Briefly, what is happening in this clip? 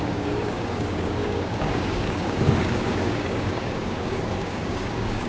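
Onions simmering in a vinegar and brown sugar sauce in a frying pan, a steady bubbling sizzle.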